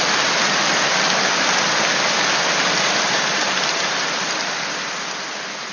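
A steady, even hiss like rain, fading out over the last two seconds or so.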